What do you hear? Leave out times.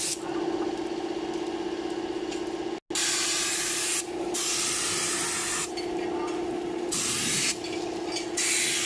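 Compressed-air spray gun spraying enamel paint, hissing in on-off bursts as the trigger is squeezed and released, over a steady machine hum.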